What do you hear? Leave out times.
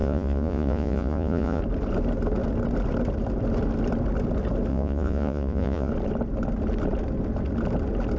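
Steady, loud rushing noise of wind on the camera microphone mixed with the rolling of the rig being pulled at speed by a harnessed dog team over road and dirt track.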